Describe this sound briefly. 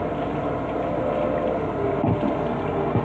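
Dishes being washed under a running kitchen faucet: a steady rush of water, with plates and utensils clinking and knocking now and then as they are scrubbed and set down.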